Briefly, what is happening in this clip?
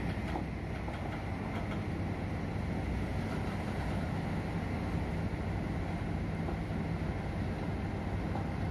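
Diesel power pack of a Cometto self-propelled modular transporter running steadily with a deep, even engine drone.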